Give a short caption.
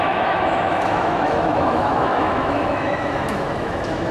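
Badminton rackets striking shuttlecocks in rallies on several courts, sharp cracks at irregular intervals, echoing in a large hall over a steady babble of players' voices.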